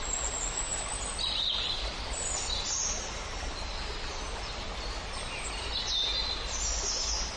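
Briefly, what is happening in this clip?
Rainforest ambience: a steady hiss with many birds calling, short high chirps and whistles scattered throughout.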